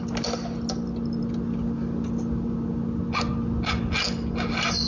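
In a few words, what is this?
clock movement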